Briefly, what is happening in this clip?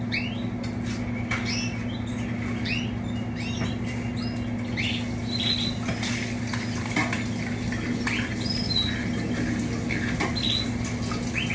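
Many caged canaries calling with short, scattered chirps, some louder than others, over a steady low electrical hum.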